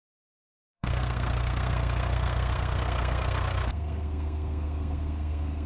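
Vintage tractor engine running, starting abruptly about a second in after silence. Just before four seconds the sound cuts to a lower, steadier engine hum.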